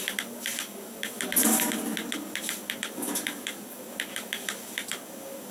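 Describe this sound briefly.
Remote-control buttons pressed over and over to scroll through a TV channel list. Sharp little clicks come in quick runs.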